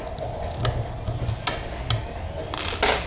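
Small, sharp metallic clicks and taps of a lock pick working inside a Mul-T-Lock 7x7 cylinder, scattered and irregular, with a brief scraping rustle about two and a half seconds in and one sharp click at the very end.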